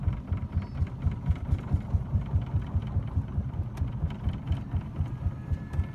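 Motor of a wooden long boat running at a steady cruising speed, a fast, even chugging, heard from aboard the boat. A short high wavering sound comes in near the end.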